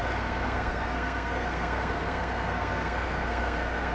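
A steady mechanical hum with a faint high whine held at one pitch, over an even hiss. It does not change and has no distinct knocks or clicks.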